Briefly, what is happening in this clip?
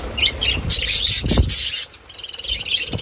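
Budgerigars chirping: a steady run of short, high chirps and tweets, with scattered low thumps and wing flutters from birds on the feeding hand.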